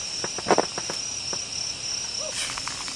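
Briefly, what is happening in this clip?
Night insects chirping in a steady high trill. It is broken by occasional light knocks and crunches of footsteps and guy-line handling on gravel.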